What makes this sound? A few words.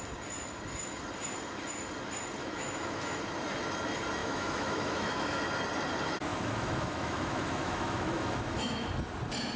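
machinery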